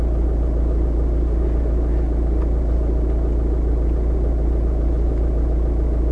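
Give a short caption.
Car engine idling steadily, a low, even rumble heard from inside the cabin.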